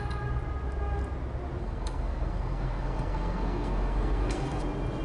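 Steady low rumble of background street traffic, with a few light metallic clicks from a spark plug wrench being worked on the motorcycle engine's spark plug.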